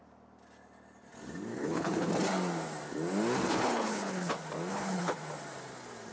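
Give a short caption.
Turbocharged, modified Mitsubishi Lancer revved through its aftermarket exhaust: idling.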